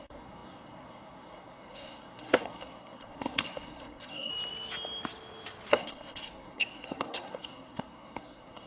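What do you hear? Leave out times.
Tennis ball struck by rackets in a rally.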